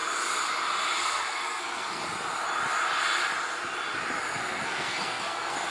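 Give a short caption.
Pratt & Whitney Canada PW127 turboprop engine of an ATR 72-600 running on the ground.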